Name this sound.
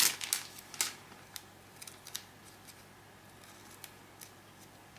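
plastic bag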